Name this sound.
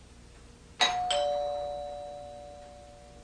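doorbell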